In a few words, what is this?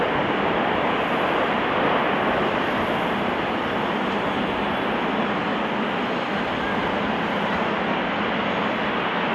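jet airliner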